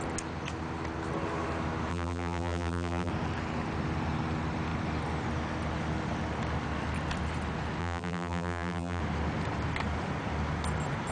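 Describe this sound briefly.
Steady rushing outdoor background noise.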